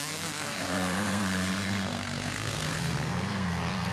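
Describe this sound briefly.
Several motocross dirt bike engines running on the track, their pitch rising and falling continuously as they rev and back off.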